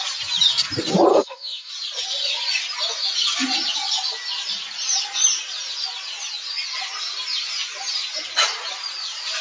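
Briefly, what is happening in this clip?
Dense, continuous chirping of many birds, broken by a few low thumps and sharp clicks.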